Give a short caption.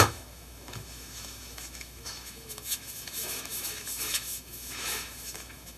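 Trading cards being handled and flipped through by hand: faint rustling.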